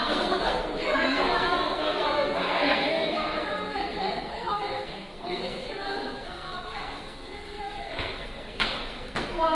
At the station, Swipe into the platform